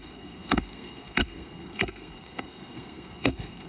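Wooden baton striking the spine of a small ESEE CR 2.5 knife to drive it through a fresh branch on a stump: five sharp knocks, the first four about two-thirds of a second apart, then a longer pause before the last.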